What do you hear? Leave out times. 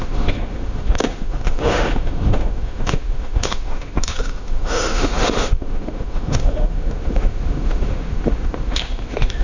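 Close-miked mouth sounds of biting into and chewing soft buns dipped in chocolate sauce: many short, sharp clicks scattered irregularly as the food is bitten and chewed.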